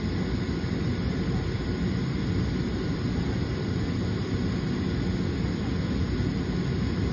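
Steady low rumble inside a Southwest Boeing 737's cabin on the ground, from the airliner's engines and air system, at an even level throughout.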